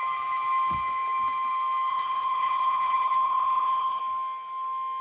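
NOAA Weather Radio's 1050 Hz warning alarm tone sounding as one loud, steady tone from a weather radio, announcing a Special Marine Warning that is about to be read.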